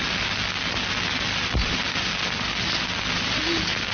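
Surface noise of an old film soundtrack: a steady hiss with a faint low hum, scattered crackling clicks, and one loud pop a little under two seconds in.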